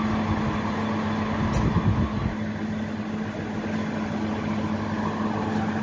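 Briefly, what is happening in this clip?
A steady low mechanical hum.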